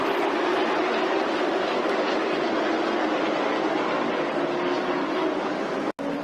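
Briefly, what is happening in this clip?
A pack of late model stock car V8 engines running around an oval track, a loud steady drone with engine tones that waver slightly in pitch.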